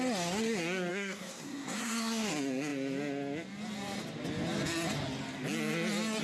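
Small-wheel youth motocross bikes racing through a dirt corner one after another, their engines revving up and down as riders roll off and back on the throttle; at times two bikes are heard together at different pitches.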